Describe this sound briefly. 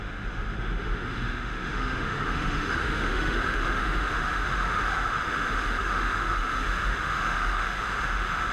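Wind rushing loudly over a GoPro on a KTM 390 motorcycle at track speed, over the note of its single-cylinder engine.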